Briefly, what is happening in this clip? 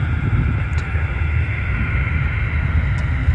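Distant jet airliner engines whining steadily over a low rumble of wind on the microphone.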